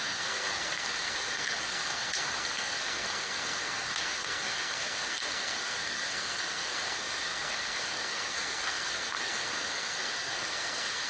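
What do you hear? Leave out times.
A steady hiss of water runs throughout. Scattered sharp clicks and taps stand out above it.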